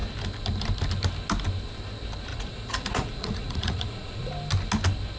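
Computer keyboard typing: irregular, faint keystrokes, a few louder than the rest, as a short phrase is typed.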